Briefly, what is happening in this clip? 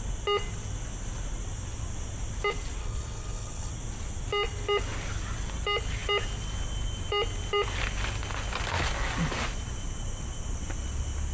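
Metal detector giving short, high beeps, about eleven of them, often in pairs, as the search coil is swept back and forth over a buried metal target in the dug soil. A single sharp click follows a little after the beeps stop.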